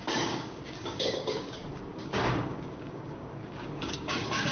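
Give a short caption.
Pressed steel LPG cylinder halves clanking and clinking against each other as they are handled, fitted together and stacked, a dense run of quick metallic knocks. The knocks thin out to fewer, ringing clanks in the later part.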